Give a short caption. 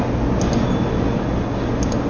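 Computer mouse buttons clicking: several short, sharp clicks, mostly in close pairs, over faint room tone.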